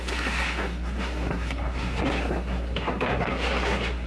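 A translucent pressing sheet rustling as it is peeled off a quilt top and carried away, with a few light knocks along the way.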